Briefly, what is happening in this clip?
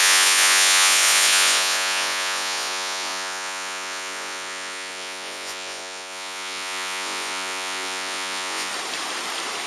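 Water spilling over the rock ledge below a concrete dam spillway in small falls, a steady loud rush.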